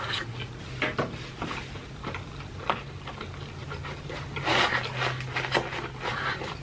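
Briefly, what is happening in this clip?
A person chewing and biting cheese pizza crust.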